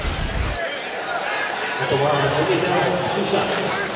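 A brief low rumble at the start, then a man's voice, low and drawn out, from about halfway through.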